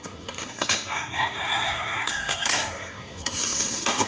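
A rooster crowing in the background: one long call of about two seconds that drops off at its end. Two sharp clinks of kitchenware cut across it, the louder one near the end of the crow.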